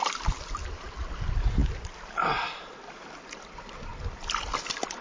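A freshly landed cutthroat trout flopping in the grass at the water's edge, with scattered rustles and light slaps as a hand grabs at it.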